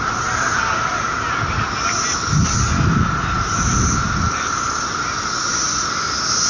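A steady, unbroken droning chorus of insects, with a higher buzzing that swells and fades every second or two.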